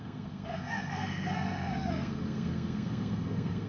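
A rooster crowing once, a single call of about a second and a half, over a steady low hum.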